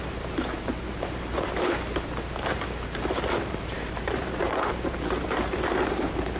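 A paper letter rustling and crackling in irregular short bursts as it is handled and unfolded, over a steady low hum.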